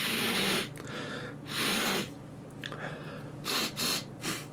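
A man breathing forcefully through his nose to clear his sense of smell: two long breaths, then five short, sharp snorts in quick succession near the end.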